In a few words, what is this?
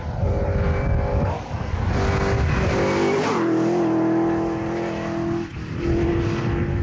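car engine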